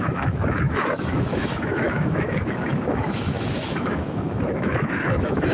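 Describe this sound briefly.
Strong wind buffeting the microphone, with choppy sea waves splashing and washing underneath.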